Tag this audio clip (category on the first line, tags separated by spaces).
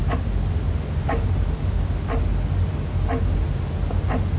Sound effects > Objects / House appliances
ambience clock clockwork ticking tick-tock tic-tac time timepiece wall-clock